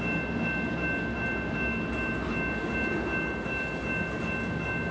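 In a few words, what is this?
freight train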